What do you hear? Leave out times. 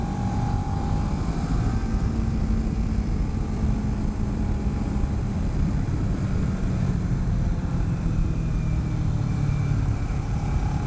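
Kawasaki Ninja 650's parallel-twin engine running under way at a mostly steady pitch, rising and falling slightly a few times, under a steady rush of wind and road noise.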